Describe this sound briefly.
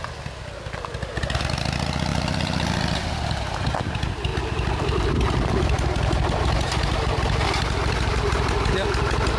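Harley-Davidson Sportster's air-cooled 45-degree V-twin running.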